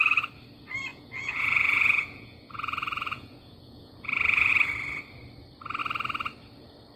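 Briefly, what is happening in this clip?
Frog calling.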